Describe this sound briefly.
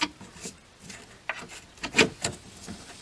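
Irregular small clicks, taps and rattles of hands working a plastic quick-disconnect tool onto a steel fuel line fitting at the fuel filter, with a few louder knocks.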